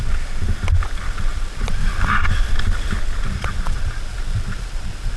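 Skis running down through fresh, soft snow, with wind buffeting the camera's microphone as a steady low rumble. A few sharp knocks come through, the strongest about half a second in.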